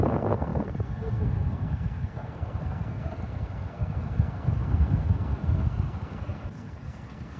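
Low, fluttering rumble of a moving vehicle, with wind buffeting the microphone, loudest in the first second.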